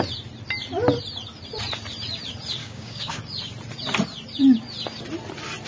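Birds chirping steadily, many short falling chirps in quick succession. Over them come a few clinks and knocks of a pot lid and a serving spoon as rice is dished out.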